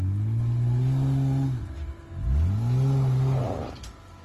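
Off-road vehicle's engine revved in repeated throttle bursts: the pitch climbs quickly, holds for about a second and a half, then falls back, twice. A short rough scrabbling noise comes near the end of the second burst.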